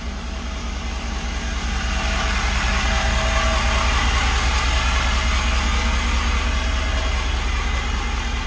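Ford F-350 Super Duty pickup's engine running as the truck and its trailer roll slowly past close by, growing louder towards the middle and easing off near the end.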